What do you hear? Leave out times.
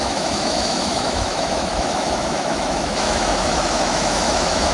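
Steady rushing outdoor ambience.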